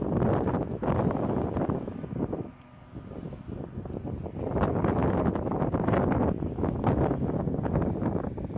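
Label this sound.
wind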